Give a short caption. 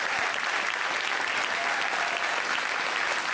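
An audience applauding steadily.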